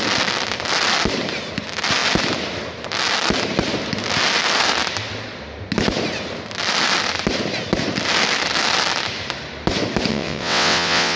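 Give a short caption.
Aerial fireworks display: shells bursting in quick succession with many sharp bangs, over a continuous crackling hiss from the glittering stars.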